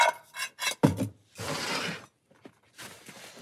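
Titanium cook pot clinking and briefly ringing as a small canister stove and lighter are packed back inside it and it is set down, followed by a soft rustle.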